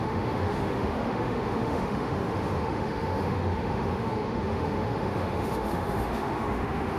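MTR Tung Chung line A-train running at a steady speed, a continuous rumble of wheels on rail and traction motors heard from inside the carriage. A few faint high clicks come about six seconds in.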